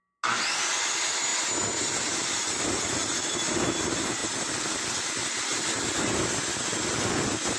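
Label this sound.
circular saw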